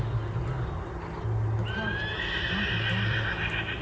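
A horse neighing: one long call that starts with a rise about halfway through and is held to the end.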